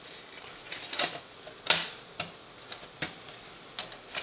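Sheet-metal top cover of a computer optical disc drive clicking and tapping against the drive's metal chassis as it is fitted back on by hand: several sharp, irregular clicks, the loudest about two seconds in.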